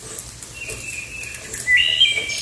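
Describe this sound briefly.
Songbirds singing in woodland: many short whistled and chirped phrases repeated throughout.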